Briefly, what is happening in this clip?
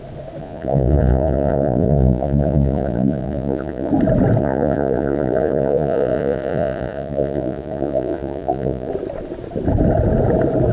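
A diver's scuba breathing picked up by an underwater camera.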